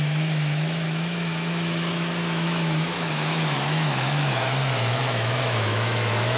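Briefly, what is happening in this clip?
International 1466 super farm pulling tractor's turbocharged diesel engine running flat out while it drags the pulling sled.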